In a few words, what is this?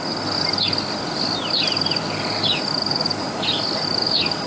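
insect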